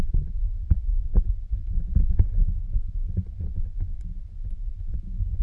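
Muffled underwater audio from a submerged camera: a steady low rumble of water against the housing, with irregular sharp clicks and ticks.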